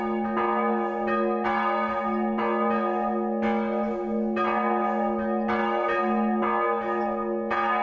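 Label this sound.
church bell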